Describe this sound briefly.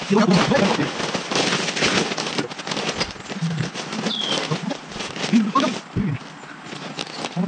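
Nylon tent fabric and a plastic tarp rustling and crinkling as a dome tent is unfolded and raised, with men's voices talking indistinctly.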